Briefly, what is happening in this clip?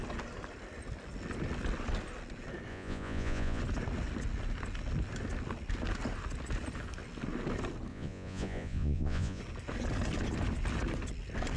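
Norco Sight mountain bike ridden fast down a dirt singletrack: a constant rush of tyre noise over dirt and roots, with the bike rattling and knocking over the bumps in quick, irregular clatters.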